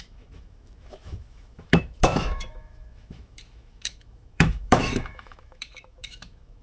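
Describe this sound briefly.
Hammer blows on the metal parts of a John Deere Model M hydraulic pump: a few sharp, ringing strikes, mostly in close pairs, with lighter metal clinks between. The part being struck is stuck fast.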